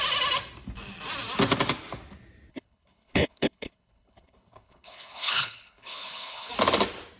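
Cordless impact driver run in several short bursts: its motor whines and it rattles with rapid hammering as it drives in the chainsaw's handle screws.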